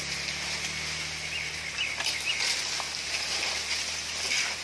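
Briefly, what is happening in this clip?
Leaves and branches rustling, with scattered sharp snaps and knocks, while someone climbs a tree.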